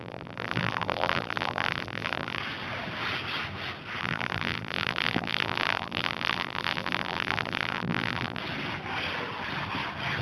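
A cloth duster rubbing and wiping chalk off a chalkboard in quick repeated strokes, starting about half a second in.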